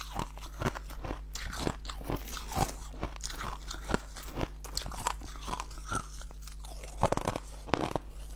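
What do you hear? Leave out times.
Crushed ice crunched and chewed close to the microphone.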